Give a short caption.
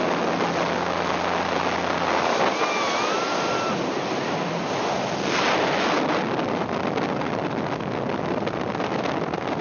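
Rushing freefall wind buffeting the camera's microphone during a tandem skydive.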